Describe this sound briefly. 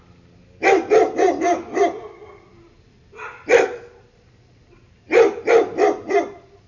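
A dog barks in runs of several quick barks.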